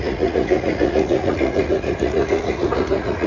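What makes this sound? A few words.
model train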